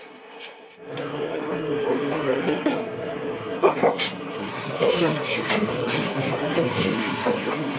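Running noise of the Resort View Furusato's HB-E300 series hybrid railcar, heard from inside the car: a steady rumble of wheels on rail with a steady hum and scattered clatter. It rises sharply a little over half a second in.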